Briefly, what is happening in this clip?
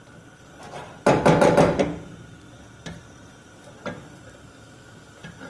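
Wooden spatula stirring onion and garlic in a stainless steel pot, knocking and scraping against the metal.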